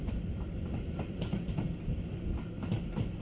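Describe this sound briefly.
A moving train's carriage heard from its open window: a steady rolling rumble with irregular clicks and clatter of the wheels over the track.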